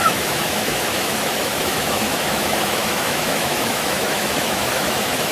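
Steady rushing of running water from a nearby stream, with a brief click just after the start.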